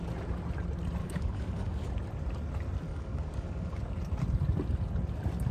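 Wind buffeting the microphone outdoors by the water: a steady low rumble that swells and dips.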